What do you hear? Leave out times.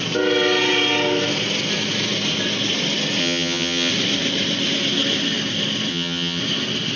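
Freight locomotive's multi-chime air horn sounding four blasts.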